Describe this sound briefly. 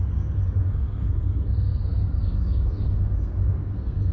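A steady low rumble with small birds chirping in the background.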